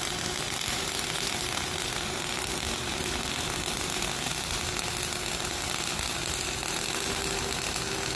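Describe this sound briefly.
Flux-cored arc welding on carbon steel plate: the arc crackles steadily and without a break as the bead is run, throwing spatter.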